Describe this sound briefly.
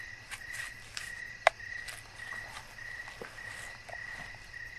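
Crickets trilling steadily in the grass at night, one continuous high note.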